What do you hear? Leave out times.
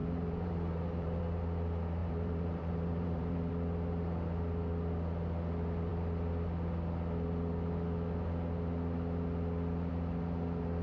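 Steady drone of a Cessna airplane's engine heard inside the cabin, loud and unchanging, with a few held tones running through it.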